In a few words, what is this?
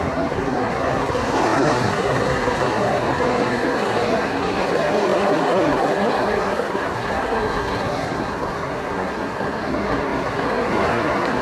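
surf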